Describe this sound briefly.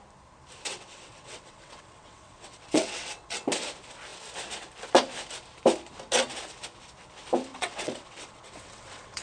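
Scattered knocks and clatter of thin scrap-metal form boards being set and handled on gravel.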